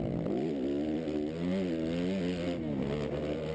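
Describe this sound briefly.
Off-road motorcycle engine running hard, its pitch rising and falling again and again as the rider works the throttle and shifts over the dirt track.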